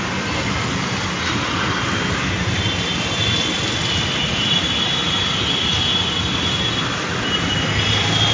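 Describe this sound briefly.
Steady vehicle noise: a continuous rumble and hiss with no pauses, with faint high-pitched tones coming and going over it.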